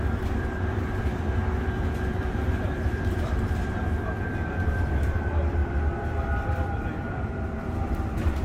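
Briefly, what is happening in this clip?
Dennis Trident double-decker bus with a Cummins ISCe engine under way, heard from the lower deck: a steady low engine drone with a high axle whine over it.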